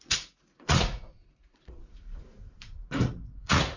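Sharp knocks on wooden wall framing, four main blows at uneven spacing with a few lighter knocks between.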